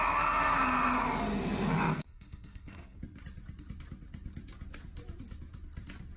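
A wet cat being bathed gives a loud, drawn-out yowl lasting about two and a half seconds, which cuts off suddenly. Then come only quieter scattered ticks and taps.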